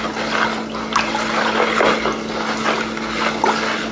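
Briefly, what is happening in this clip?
Water swishing in a plastic basin as it is stirred by hand with a plastic spoon to dissolve baking soda, with a few light clicks of the spoon against the basin.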